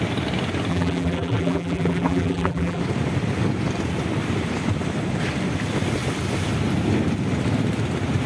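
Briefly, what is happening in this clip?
Motorized fishing boat running over choppy water, its engine drone mixed with waves and heavy wind buffeting the microphone.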